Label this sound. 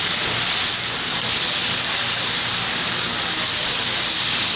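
frying patties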